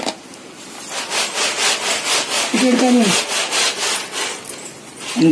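Quick, rhythmic rubbing strokes of cloth, about four a second, as a cloth bandage is wound and rubbed around a sheep's fractured leg. A short, low voice-like call sounds midway.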